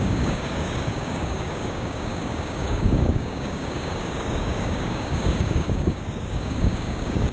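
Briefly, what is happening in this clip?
Whitewater rapids rushing and splashing around a kayak, close to the microphone.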